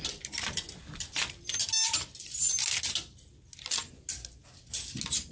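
Plastic clothes hangers clicking and scraping along a metal clothing rack as garments are pushed aside one after another, in short irregular strokes. A brief high squeak about one and a half seconds in and a sharp click near the end stand out.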